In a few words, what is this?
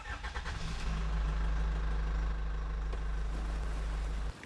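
rumble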